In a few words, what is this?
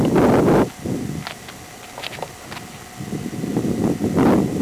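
wind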